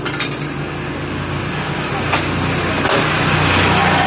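A few sharp knocks of wood and tools being set down on a wooden saw table, against a motor vehicle's engine rumble that swells over the last few seconds and then begins to ease off.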